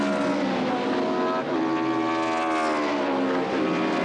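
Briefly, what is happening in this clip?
Touring-car racing engines running at high revs, their pitch rising and falling as the cars accelerate and lift off through the corners.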